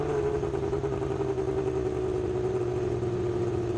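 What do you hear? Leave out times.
600cc micro sprint car's motorcycle-derived engine, heard from the cockpit while lapping at speed.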